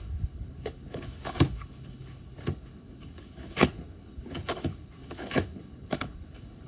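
Plastic drawers of a small storage drawer unit being slid and knocked open and shut: a run of sharp plastic clacks and knocks, about eight, irregularly spaced.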